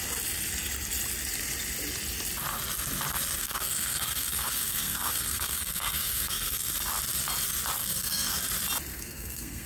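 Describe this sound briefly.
Chopped onions and tomatoes sizzling in a miniature kadai over a tiny wood fire, with a small spatula stirring and scraping the pan.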